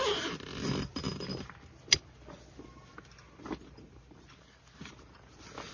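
Tent fabric rustling and being handled as a window flap is opened and rolled down, with one sharp click about one and a half seconds in, then softer scattered rustles.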